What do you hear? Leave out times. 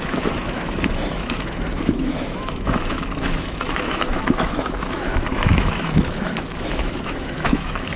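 Mountain bike riding over a rough dirt and gravel trail: tyres crunching steadily, with frequent irregular knocks and rattles as the bike goes over bumps.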